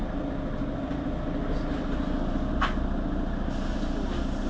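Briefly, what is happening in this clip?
Mercedes-Benz Citaro G articulated city bus's diesel engine idling steadily at a standstill.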